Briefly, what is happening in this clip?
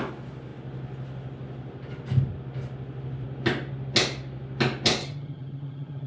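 Buddy portable propane heater being set down with a thump on a wooden floor.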